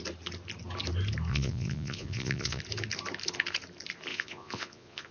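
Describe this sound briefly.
Domestic cat eating tuna off a plastic container lid: a continuous run of many quick, faint chewing and licking clicks and smacks.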